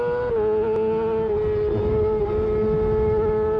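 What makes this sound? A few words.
motorcycle engine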